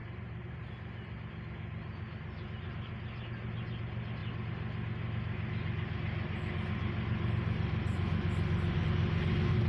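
Diesel locomotive approaching along the track, its engine rumble growing steadily louder as it nears. Faint high ticking sets in about halfway through.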